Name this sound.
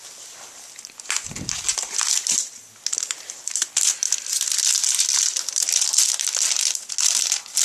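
foil wrapper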